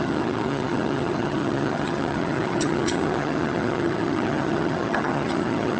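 Steel chuck key working the jaw screws of a lathe's four-jaw chuck: two light metallic clicks about three seconds in, and a sharper, briefly ringing clink about five seconds in, over a steady background hum.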